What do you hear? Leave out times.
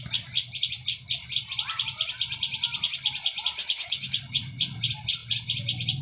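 Nestlings begging in the nest.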